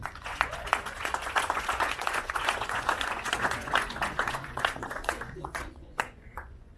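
Audience applauding, a dense patter of handclaps that thins out and stops about six seconds in.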